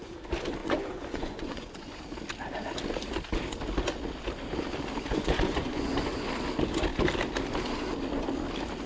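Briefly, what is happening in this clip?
Electric mountain bike riding fast down a dirt trail: continuous tyre noise over dirt and roots, with frequent clicks and knocks of the bike rattling over bumps and a low rumble of wind on the microphone.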